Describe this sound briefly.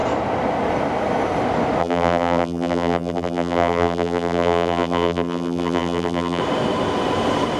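Shinkansen train pulling into an underground platform: a steady loud running rumble with a faint whine.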